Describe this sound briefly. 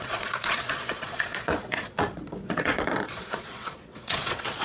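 Packaging pouch rustling and crinkling as a stainless steel extrusion tube and small parts are unpacked, with several sharp knocks and clinks of the metal parts set down on a wooden desk.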